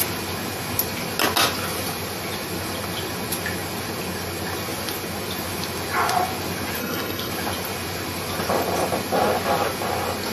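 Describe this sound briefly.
Small fly-tying scissors snipping.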